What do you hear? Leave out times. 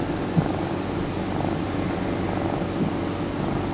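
Ragdoll kitten purring steadily while being stroked.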